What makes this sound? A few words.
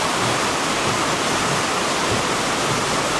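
waterfall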